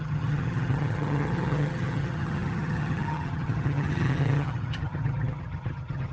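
Side-by-side UTV engine revving up under load on a rock ledge, climbing steadily to a peak about four and a half seconds in, then dropping back abruptly to an uneven idle.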